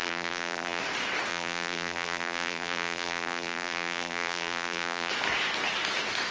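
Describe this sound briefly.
Audience applauding: many hands clapping at an even, steady level.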